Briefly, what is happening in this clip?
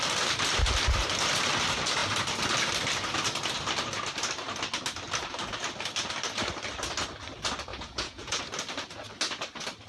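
Rain pattering on a greenhouse roof.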